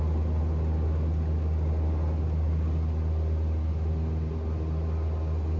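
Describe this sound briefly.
Cessna 182 single-engine piston engine and propeller running at steady high power, heard from inside the cabin as a loud, even drone with a deep hum, during the takeoff roll on a grass runway.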